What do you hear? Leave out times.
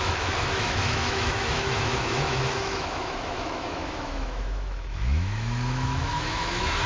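Nissan Patrol 4x4 engine working hard under load on a snowy climb.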